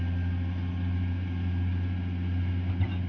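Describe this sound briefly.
Komatsu hydraulic excavator's diesel engine running steadily, a deep drone.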